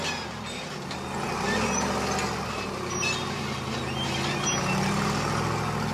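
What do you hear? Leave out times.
Unlimited 4400-class rock-racing car's engine revving up and down as it crawls over boulders, with a few sharp clicks along the way.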